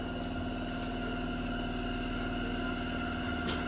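Sendai Subway 2000 series linear-motor train pulling away from a station: a steady electric whine of several even tones over the running hum, with a sharp click about three seconds in.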